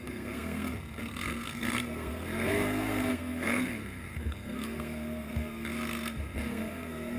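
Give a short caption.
Utility ATV engine revving up and falling back again and again as it is ridden hard over a rough trail, with scattered knocks and clatter from the machine over bumps.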